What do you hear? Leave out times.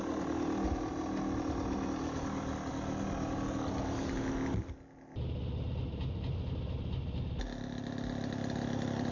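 Yamaha DT 125's two-stroke single-cylinder engine running at a steady speed.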